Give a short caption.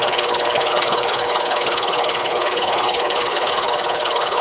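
Film projector running: a steady mechanical hum with a constant whir of noise that does not change.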